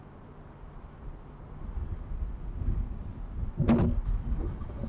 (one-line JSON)
{"title": "Puckey Ave, North Wollongong NSW, Australia - Monday Mornings at UOW Innovation", "date": "2018-05-14 10:50:00", "description": "Recording at the corner of Building 232 at the UOW innovation campus during a morning class.", "latitude": "-34.40", "longitude": "150.90", "altitude": "4", "timezone": "Australia/Sydney"}